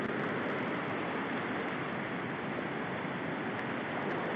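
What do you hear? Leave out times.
Shallow river rapids rushing steadily over rocks, a continuous even wash of water.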